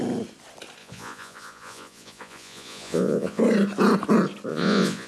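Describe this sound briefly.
Puppies growling in play, with panting.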